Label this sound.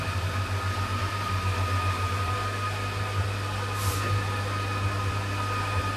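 machine hum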